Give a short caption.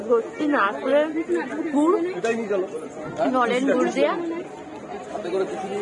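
Busy crowd chatter: many voices talking over one another.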